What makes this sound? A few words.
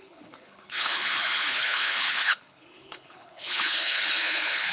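power drill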